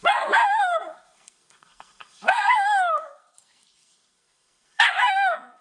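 Miniature schnauzer puppy giving three drawn-out barks, each just under a second long with a pitch that wobbles up and down like talking, about two and a half seconds apart.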